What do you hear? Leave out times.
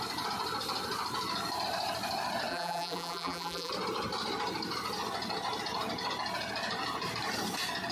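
Tractor diesel engine running under load, driving a front-mounted ATA Prime wheat reaper that is cutting standing wheat.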